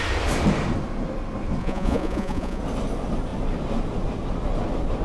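Metro train running: a loud, steady rumble of the carriage on the track, with a short sharp high sound about half a second in.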